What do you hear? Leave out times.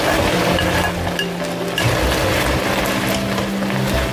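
Squid, onion and garlic scapes sizzling as they stir-fry in an oiled frying pan, with a few sharp knocks as the vegetables are tipped in and stirred with a wooden spatula.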